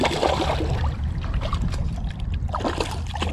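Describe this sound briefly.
Smallmouth bass splashing and thrashing at the surface of shallow lake water by the shore, in two bursts.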